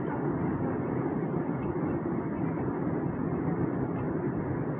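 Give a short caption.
Steady cabin noise of an airliner descending to land, heard from a window seat: an unbroken rush of engine and airflow noise, heaviest in the low range, with a steady high hiss above it.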